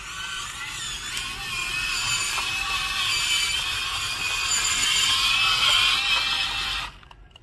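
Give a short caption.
Small electric drive motor and gearbox of an RC scale Jeep whining as it tows a loaded trailer, with a gear rattle and a pitch that wavers with the throttle.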